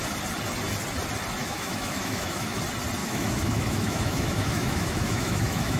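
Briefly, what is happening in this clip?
Small waterfall pouring over a stone ledge into a pool: a steady rush of splashing water with a deep rumble underneath, swelling and easing a little.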